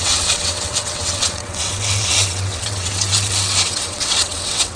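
Dry fallen leaves rustling and crackling in irregular bursts as they are thrown up and trampled, over a steady low hum.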